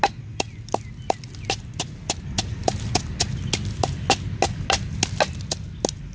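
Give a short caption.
Wooden pestle pounding red chilies in a wooden mortar.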